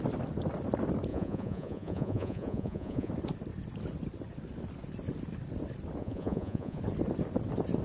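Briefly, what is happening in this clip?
Wind buffeting the microphone on a small inflatable boat, a steady rough rush.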